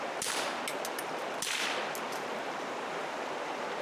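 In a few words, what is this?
suppressed pistol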